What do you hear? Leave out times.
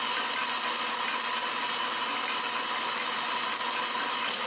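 Modified bench grinder motor running steadily, spinning a permanent magnet motor through pulleys so that it works as a generator: an even mechanical whir with a constant tone.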